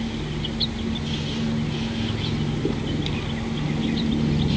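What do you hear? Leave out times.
Wild birds chirping and calling, many short notes scattered throughout, over a steady low hum that swells and fades.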